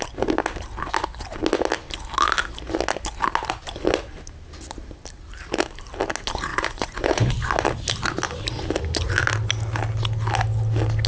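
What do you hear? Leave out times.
Close-miked biting and chewing of brittle white chalk-like sticks.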